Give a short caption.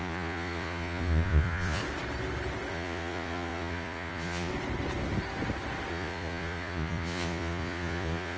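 Putzmeister truck-mounted concrete boom pump running steadily under load while pumping concrete.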